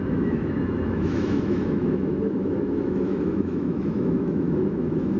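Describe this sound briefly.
Amtrak passenger cars rolling past on a station track under a covered train shed, a steady rumble of wheels on rail.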